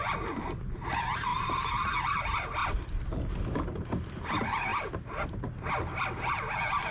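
Spinning fishing reel being cranked to bring in a hooked fish, with a whir from the reel and line that wavers in pitch and breaks off briefly a few times. A steady low rumble of wind on the microphone runs underneath.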